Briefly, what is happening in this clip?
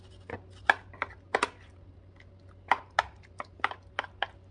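Sharp clicks and taps of a metal spoon and a spice shaker against a plastic food tub.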